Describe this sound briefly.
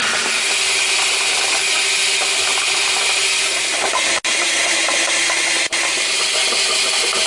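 Steady faint hiss with scattered faint ticks.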